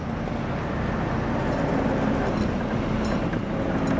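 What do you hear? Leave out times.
Excavator's diesel engine running close by, a steady low hum whose note rises and falls as the machine works.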